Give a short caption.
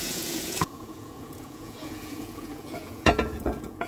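Vegetables sizzling as they fry in a nonstick pan, stirred with a wooden spatula that scrapes and knocks against the pan.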